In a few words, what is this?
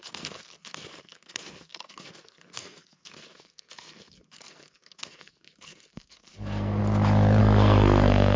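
snowmobile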